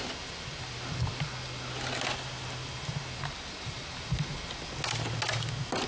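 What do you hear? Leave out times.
Red plastic toy wheelbarrow being pushed along a concrete path, its plastic body and wheel knocking and clattering at irregular moments.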